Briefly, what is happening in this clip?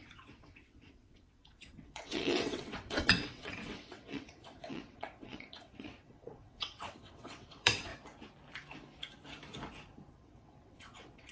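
A person chewing mouthfuls of crunchy Cap'n Crunch's Crunch Berries cereal in milk, with a spoon scooping through the milk and now and then clicking against the glass bowl.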